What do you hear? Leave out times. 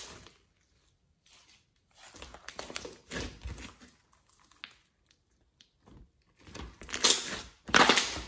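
Hands squeezing, pressing and stretching a large lump of slime, giving bursts of wet crackling clicks and pops.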